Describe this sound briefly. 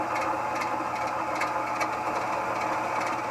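Harbor Freight mill-drill-lathe combination machine running steadily with its spindle turning a fly cutter across a workpiece, a constant motor-and-gear tone with a fast, light, even ticking over it.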